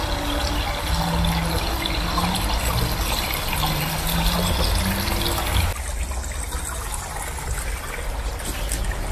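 Small brook running and trickling over its stony bed, a steady rush of water with a low rumble underneath; the water sound thins out a little about five and a half seconds in.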